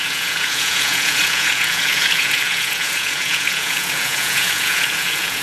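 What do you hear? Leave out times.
Chicken breasts with onion, peppers and tomato sizzling in an oiled frying pan as they are turned with a fork.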